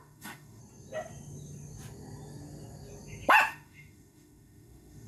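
Miniature pinscher barking: a faint short bark about half a second in, then one loud, sharp, high bark about two seconds later.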